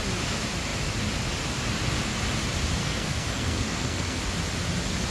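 Tall waterfall plunging into its pool, heard up close: a steady, even rush of falling water.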